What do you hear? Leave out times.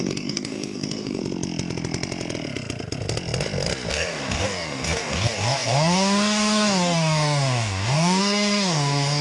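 Two-stroke chainsaw running at high revs, sawing into a dead standing tree.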